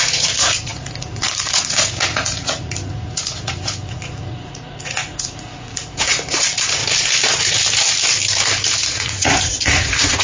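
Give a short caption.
A chocolate bar's wrapper crinkling and tearing as it is unwrapped, in stops and starts, with a few sharp clicks.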